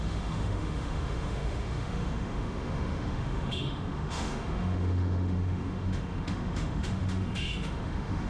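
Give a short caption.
Steady low rumble of traffic and kitchen din.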